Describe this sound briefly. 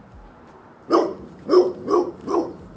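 A dog barking in two bursts.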